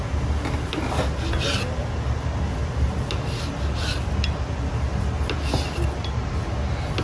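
Kitchen knife sawing through a rolled log of cinnamon-roll dough on a stone countertop: repeated soft rasping strokes over a steady low hum, with a sharp knock near the end.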